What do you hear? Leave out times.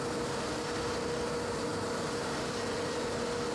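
56-cubic-foot stainless steel double ribbon mixer running, its motor and drive turning the ribbon agitator with a steady mechanical hum.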